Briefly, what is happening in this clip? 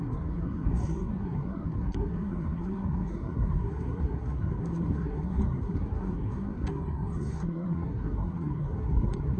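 Airliner's jet engines heard from inside the cabin while taxiing.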